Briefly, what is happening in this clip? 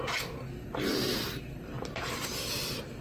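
A man breathing hard through his open mouth from the chili burn of spicy noodles: a few long breaths, with short clicks and scrapes of a metal fork against a plastic bowl in between.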